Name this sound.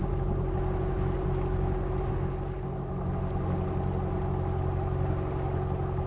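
boat engine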